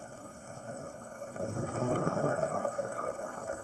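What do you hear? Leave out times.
Scuba diver breathing through a regulator underwater.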